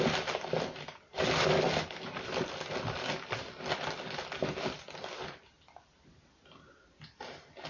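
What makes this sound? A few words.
packaging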